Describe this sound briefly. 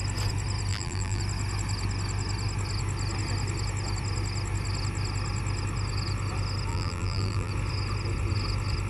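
Railway crane's engine running with a steady low hum under the continuous trilling of night insects.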